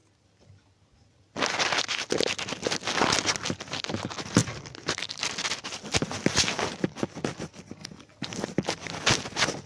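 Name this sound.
rustling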